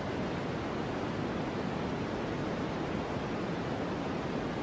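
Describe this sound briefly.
Steady sleep white noise: an even, unchanging hiss weighted toward the low end, with no separate sounds in it.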